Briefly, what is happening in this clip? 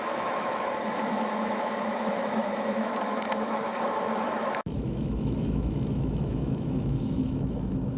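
Wind rushing over a bike-mounted camera's microphone, with tyre and road noise from riding a bicycle on tarmac.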